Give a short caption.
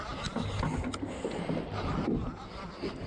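Camera handling noise: several sharp knocks and rubbing as fabric and fingers brush the camera, over a steady low hum with wind and water noise of a boat at sea.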